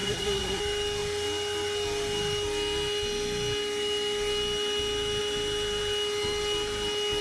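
Handheld corded car vacuum cleaner running at a steady speed with its nozzle on a rubber car floor mat, sucking up dirt: a constant motor whine over a hiss of rushing air.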